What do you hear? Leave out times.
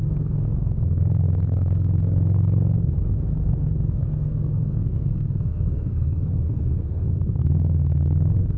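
Yamaha MT-07's parallel-twin engine running with a low, steady note.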